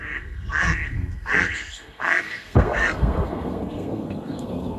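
A live decoy duck quacking in a series of about five calls, roughly two-thirds of a second apart. About halfway through, a single sharp shotgun shot is the loudest sound, and its echo fades slowly afterwards.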